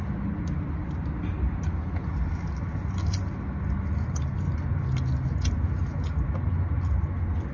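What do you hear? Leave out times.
A steady low rumble inside a parked car, with scattered small clicks from eating and handling the takeout food.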